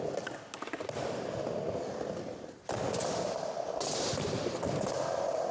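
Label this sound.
skateboard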